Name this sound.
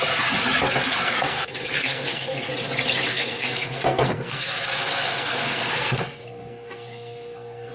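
tap water, knife chopping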